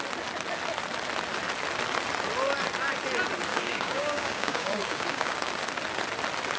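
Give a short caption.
Steady hiss of background noise on the open pitch.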